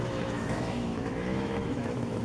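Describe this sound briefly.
Motorcycle passing on the road.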